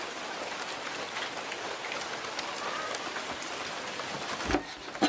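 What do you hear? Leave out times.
A steady hiss throughout.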